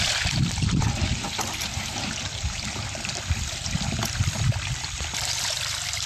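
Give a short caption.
Water pouring from a tubewell's pipe outlet into a plastic bucket as it fills.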